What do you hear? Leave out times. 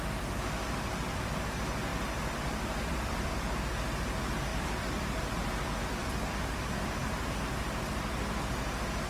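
Seawater rushing and sloshing across a tanker's deck as waves break over it, a loud unbroken wash, with a steady hum underneath.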